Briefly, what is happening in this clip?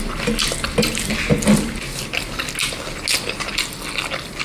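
Close-miked eating sounds: a person chewing and biting food.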